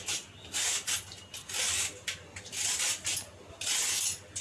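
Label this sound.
knife scraping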